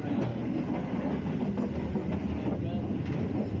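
Passenger train in motion, heard from inside the carriage: a steady, loud rumble and rattle of the wheels and running gear on the track.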